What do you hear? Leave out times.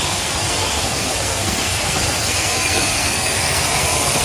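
Steady roar of a waterfall and river rushing over rocks, an even rushing sound that does not change.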